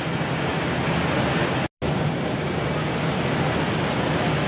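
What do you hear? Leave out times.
Rice mill machinery running steadily, with a stream of rice grains pouring from a chute into a bin, heard as a constant rushing noise over a low hum.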